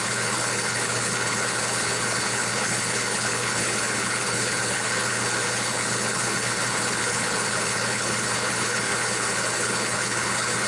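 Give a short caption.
Steady mechanical hum and hiss of a film projector's motor and fan running.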